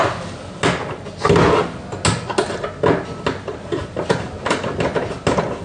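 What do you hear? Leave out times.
Hand-fitting a washer and nut onto the baffle stud inside a fuel tank: irregular clicks, knocks and rubbing.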